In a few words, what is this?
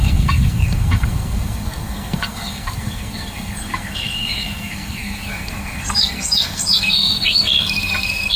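wild turkey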